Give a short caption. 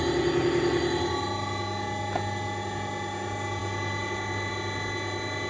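Electric motor powered by a Mitsubishi D700 variable frequency drive, switched on from a three-wire start/stop pendant: an electrical whine made of several steady tones over a low hum, starting abruptly the moment START is pressed.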